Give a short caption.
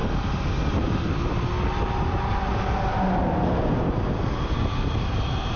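Electric dirt bike on the move: the motor's whine rises and falls in pitch with speed over a steady rumble of wind on the microphone.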